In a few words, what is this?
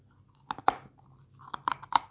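chalk chewing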